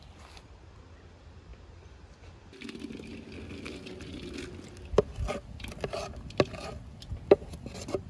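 Chopped onion dropped into hot oil in a large aluminium cauldron, starting to sizzle about two seconds in. Several sharp knocks follow as the wooden board is tapped against the pot to shake off the last pieces.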